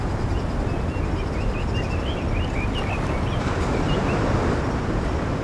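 Ocean waves washing onto a beach, a steady rushing noise. A bird chirps repeatedly over it, from about half a second in until about four seconds in.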